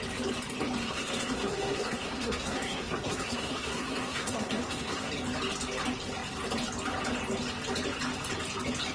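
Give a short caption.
Steady rushing of running water, even throughout, with a faint low hum beneath it.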